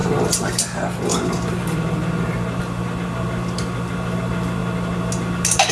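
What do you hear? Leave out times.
A steady electric hum from a running kitchen appliance motor, with scattered light clinks and taps of small spice jars and the pot being handled.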